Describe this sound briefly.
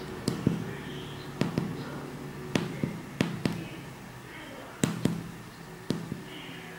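Fingertips pressing the keys of a 4x4 membrane keypad one at a time: a series of faint, irregular taps, often two in quick succession, while a password is keyed in.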